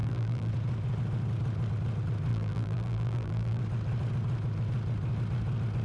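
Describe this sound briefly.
Arctic Cat snowmobile engine idling steadily.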